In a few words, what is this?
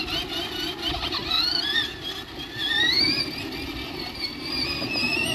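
electric ride-on toy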